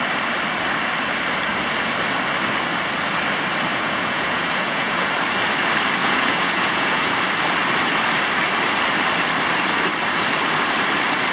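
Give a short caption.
Shallow river water rushing steadily over rocks and a weir covered by the current: a constant, unbroken rush.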